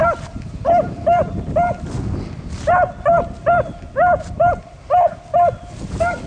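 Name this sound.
dog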